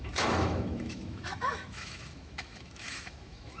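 A red sheet-metal gate bangs once, loudly, about half a second in, as its bolt lock is worked, with a brief metallic ring after it. A few lighter knocks follow.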